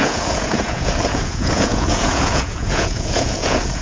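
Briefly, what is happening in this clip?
Wind rushing over a GoPro's microphone, with skis hissing and scraping over packed snow, growing steadily louder as the skier picks up speed.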